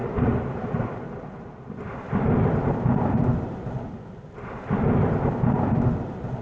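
Thunderstorm: a peal of thunder dies away over the first two seconds. Two more low rolls of thunder swell about two and a half and five seconds in, each fading out, over steady rain.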